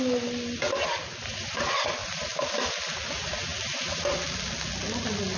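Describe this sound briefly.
Chicken pieces sizzling and frying in a non-stick wok with lemongrass and garlic, stirred with a metal spatula that scrapes and knocks against the pan. A steady frying hiss, with a few louder clacks from the spatula scattered through.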